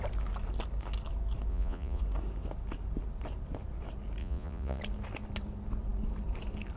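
Close-miked chewing and wet mouth sounds while eating squid adobo with rice, with irregular small clicks and smacks, along with soft sounds of fingers picking up the sauced squid and rice.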